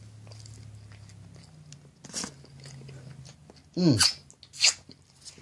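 A man chewing a bite of pizza, with soft crunching mouth noises. About four seconds in he gives a brief voiced sound that falls in pitch, followed by a short sharp noise.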